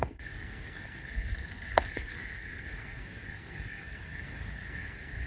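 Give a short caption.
Outdoor ambience at a lakeside.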